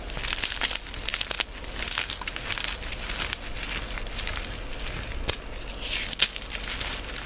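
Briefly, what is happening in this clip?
Hands squeezing and crushing crumbly dyed gym chalk, a dense crunchy crackle that swells and eases with each squeeze.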